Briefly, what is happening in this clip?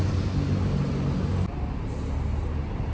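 Double-decker tour bus on the move through city traffic, heard from its open upper deck: a steady low engine sound with road and traffic noise.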